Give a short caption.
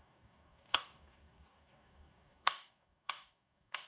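Small kitchen knife chopping button mushrooms on a plastic cutting board.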